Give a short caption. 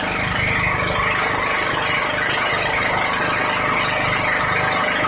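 A motor running steadily, with a rattle over it.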